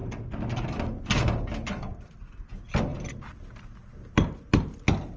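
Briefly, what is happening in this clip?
Hammer strikes, irregular and spaced out.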